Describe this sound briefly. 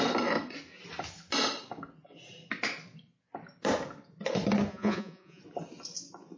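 Handling sounds from a plastic squeeze bottle of barbecue sauce over a saucepan.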